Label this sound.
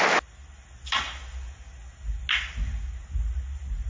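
applause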